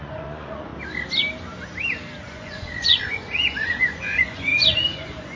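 Small songbirds chirping in quick, repeated sharp calls, several overlapping, starting about a second in.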